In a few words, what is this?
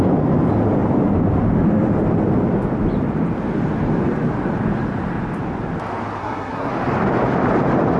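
thunderstorm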